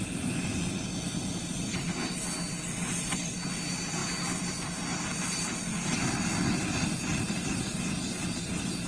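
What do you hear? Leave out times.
Torch flame blowing steadily onto gold in a ceramic crucible: a constant hiss with a thin high whistle in it, as the gold is melted down to burn off impurities.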